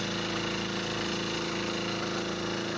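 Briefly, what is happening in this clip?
A Keene mini 6-inch gold dredge's engine and water pump running steadily.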